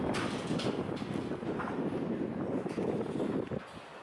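Wind buffeting the camera's microphone: a steady, dense rumble that cuts off suddenly just before the end.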